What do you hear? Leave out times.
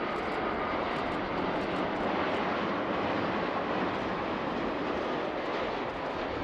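Boeing 787-8 airliner's GEnx-1B turbofan engines at approach power, a loud steady jet rush as it flies low past on final approach, just before touchdown.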